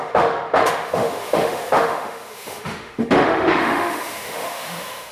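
Steady knocking on a wall, about two and a half blows a second, each ringing briefly in the room. A single louder bang comes about three seconds in, and a few lighter knocks come near the end.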